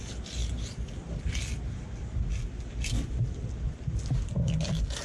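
Fillet knife cutting through fish skin and flesh on a cleaning table, in a series of short scraping strokes, over a steady low rumble of wind on the microphone.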